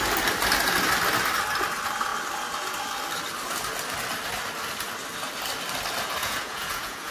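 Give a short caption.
Two battery-powered Tomy Plarail toy trains, one the MSE Romance Car, running on plastic track: a steady whir of small motors and gears with wheel clatter.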